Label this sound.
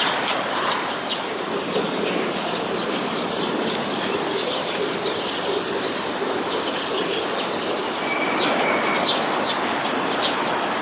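bird chirps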